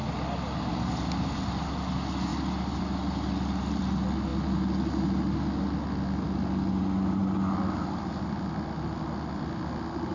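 A motor vehicle's engine running steadily with a low hum, a little louder through the middle and easing off near the end.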